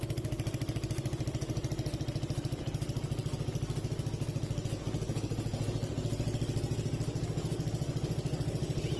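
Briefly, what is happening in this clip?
Yamaha R15 V3's single-cylinder engine idling steadily through an aftermarket Yamaha Daytona full-system exhaust. It has a throaty exhaust note at an even, unchanging pitch.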